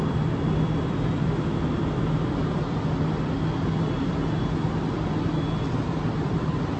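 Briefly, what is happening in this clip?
Bombardier Innovia ART 200 light-metro train standing at the platform, giving a steady, even hum with a faint high whine above it.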